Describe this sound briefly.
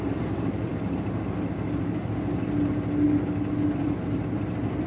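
Tandem-rotor CH-47 Chinook helicopter's engines and rotors making a steady low drone as it flies.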